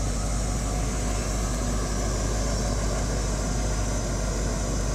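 1976 Lincoln Continental Mark IV's 460 V8 idling steadily, with one small click just after the start.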